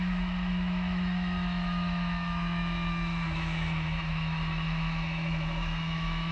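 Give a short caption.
Honda sportbike engine running hard at track speed under a steady rush of wind on the microphone.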